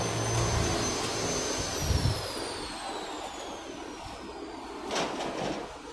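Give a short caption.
A steady high-pitched mechanical whine over a low hum.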